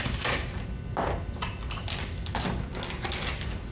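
Clear plastic parts bag rustling as it is opened and emptied, with a few short knocks and clicks as small parts are laid down on the table.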